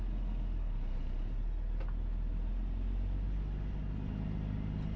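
Diesel engine of a tri-axle dump truck pulling a loaded pup trailer, running steadily as it drives along a dirt road, with a deep steady hum; the engine tone becomes clearer about three and a half seconds in.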